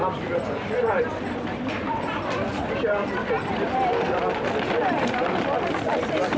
Kollwitzkiez, Berlin, Deutschland - Berlin. Kollwitzplatz – Markt
Standort: Kollwitzplatz, Kollwitzstraße Ecke Wörther Straße. Blick Richtung Nordwest und Südost.
Kurzbeschreibung: Wochenmarkt mit Marktschreiern und Publikum.
Field Recording für die Publikation von Gerhard Paul, Ralph Schock (Hg.) (2013): Sound des Jahrhunderts. Geräusche, Töne, Stimmen - 1889 bis heute (Buch, DVD). Bonn: Bundeszentrale für politische Bildung. ISBN: 978-3-8389-7096-7